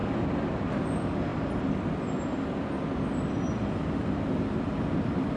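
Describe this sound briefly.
Steady city street traffic noise from idling and slow-moving cars, taxis and trucks.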